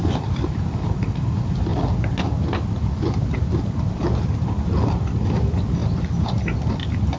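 Someone chewing crispy rice milk chocolate: soft, irregular crunches and clicks over a low steady hum.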